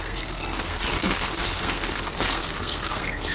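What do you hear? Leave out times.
Small birds chirping in short scattered calls, over rustling and handling noises of a cloth sack being tied and held.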